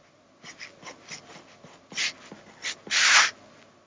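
Stylus tip scratching across an iPad Pro's glass screen in quick sketching strokes: a few faint short ones, then louder ones, the longest about three seconds in as an oval is drawn.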